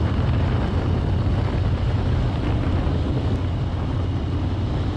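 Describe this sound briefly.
Harley-Davidson V-twin motorcycle engine running steadily under way, a loud low rumble mixed with wind rush over the microphone.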